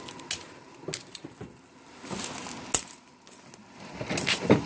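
Scattered rustles and sharp clicks of a person moving and handling things in dry brush, with one loud snap about three seconds in.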